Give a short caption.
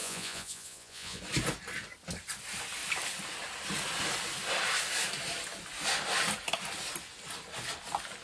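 Irregular scraping and rustling of clothing, shoes and a wooden pole against rock as a person climbs through a narrow rock crevice.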